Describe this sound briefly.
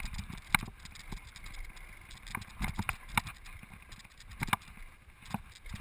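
Rocky Mountain Flatline downhill mountain bike rolling down a rocky dirt trail, heard from a rider-mounted camera: steady tyre and trail noise with frequent irregular clattering knocks as the bike hits bumps and rocks.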